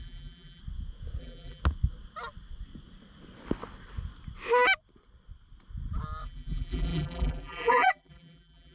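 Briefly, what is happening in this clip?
Canada goose honking.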